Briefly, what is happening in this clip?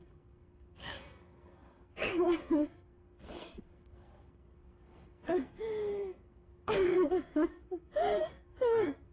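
A woman sobbing, in short repeated bursts of crying and breath, with a faint steady hum underneath.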